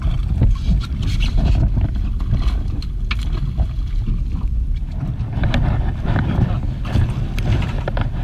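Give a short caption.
Wind buffeting the microphone and water slapping against the hull of a small fishing boat rocking on choppy sea, a dense low rumble broken by irregular knocks.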